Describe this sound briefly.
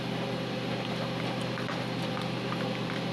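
Steady low hum with a few short clicks and taps from hands handling raw marinated chicken in a plastic tub.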